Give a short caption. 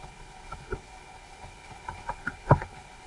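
Computer keyboard keystrokes: a dozen or so separate, irregular key taps as a word is typed, two of them louder, over a faint steady hum.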